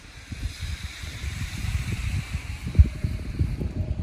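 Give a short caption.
JR 209 series electric commuter train pulling out.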